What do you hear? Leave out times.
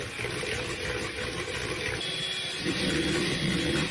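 Electric hand mixer running, its beaters whipping eggs and sugar in a plastic bowl into a thick, pale foam for sponge cake.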